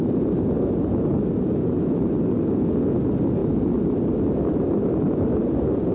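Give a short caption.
Robinson R22 helicopter's engine and rotor noise heard from aboard in flight: a steady low drone.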